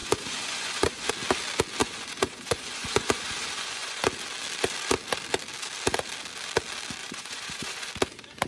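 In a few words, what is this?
fireworks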